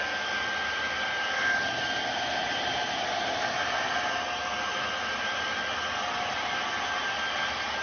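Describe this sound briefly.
Hair dryer switched on and running steadily, drying a wet dog's fur after its bath, with a thin steady whine over the rush of air.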